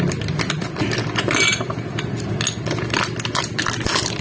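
Plastic and paper packaging of a new clutch shoe set crinkling and rustling as it is torn open by hand, with irregular light clicks and clinks.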